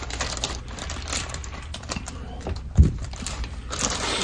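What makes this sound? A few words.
plastic bag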